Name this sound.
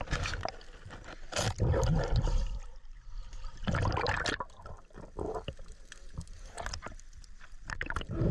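water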